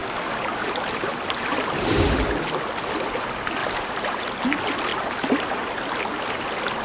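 River water lapping and trickling among bank stones, a steady wash with faint small splashes, and a louder whoosh about two seconds in.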